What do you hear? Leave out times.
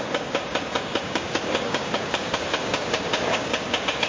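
Case CX370D crawler excavator working.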